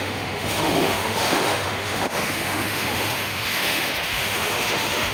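Small river waves lapping and breaking on a sand-and-pebble shore, with wind buffeting the microphone.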